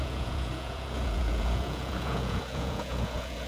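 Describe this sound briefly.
Heavy diesel engine of earthmoving machinery running steadily under work, with a deep low hum and a few short dips in level.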